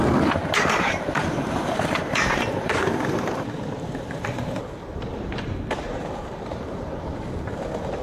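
Skateboard rolling on hard ground, with four sharp clacks of the board between about a half and two and a half seconds in, then a steady roll of the wheels.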